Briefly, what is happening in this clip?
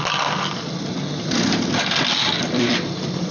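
LEGO Great Ball Contraption train module running, with a steady hum of LEGO motors and gearing.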